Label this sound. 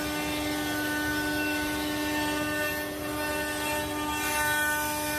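CNC router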